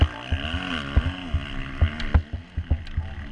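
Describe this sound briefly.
Motocross bike engine heard from a camera mounted on the bike, revving up and falling back again and again through gear changes on the dirt track, with wind rush on the microphone.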